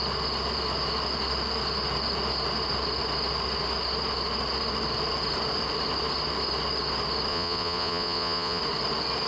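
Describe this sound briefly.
Honey bees buzzing steadily over the top bars of an open hive.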